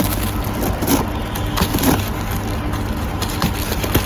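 Plastic stretch wrap around a taped cardboard parcel crinkling and crackling as fingers pick and tear at it, with several sharp snaps, the sharpest about three and a half seconds in.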